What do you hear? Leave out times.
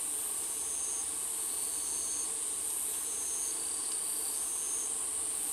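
Night insects in the grass.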